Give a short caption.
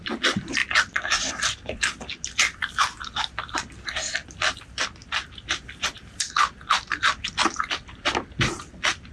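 Close-miked eating: wet chewing, crunching and lip smacks as a person chews rice, chicken heart curry and a bite of green okra.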